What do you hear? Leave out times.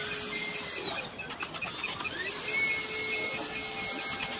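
Electric motor of a homemade radio-controlled amphibious car whining as it drives through water.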